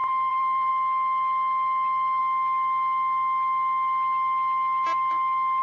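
NOAA Weather Radio's 1050 Hz warning alarm tone: one loud steady tone, heard off a radio receiver with a faint low hum beneath it and a brief click about five seconds in. The tone signals that a watch or warning announcement follows, here a severe thunderstorm watch.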